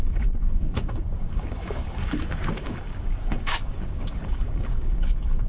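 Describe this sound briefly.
Wind buffeting the microphone aboard a fishing boat at sea, a loud steady low rumble.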